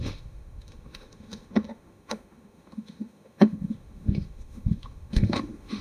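Irregular small clicks, taps and scrapes of a screwdriver and wire at a screw terminal on a bus bar in a plastic junction box as the terminal screw is tightened down on a wire, with a few sharper clicks, the loudest about three and a half seconds in and two more near the end.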